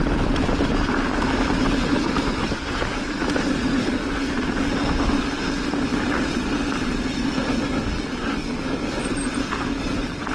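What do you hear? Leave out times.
Mountain bike rolling fast down a dirt singletrack: steady rumble of the knobby tyres on packed dirt, with many small rattles and clicks from the bike over bumps.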